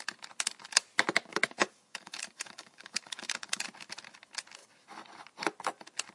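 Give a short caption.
Rapid, irregular light clicks and taps.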